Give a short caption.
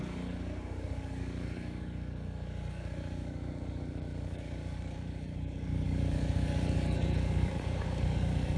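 Predator portable generator's single-cylinder engine running steadily under heavy electrical load from space heaters.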